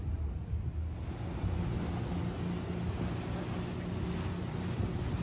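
Speedboat running at speed: a low engine drone under the rush of spray from the hull and wind buffeting the microphone. The water and wind noise grows louder about a second in.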